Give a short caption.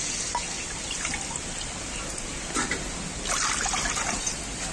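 Milk being poured from a bowl into a steel karai of hot ghee.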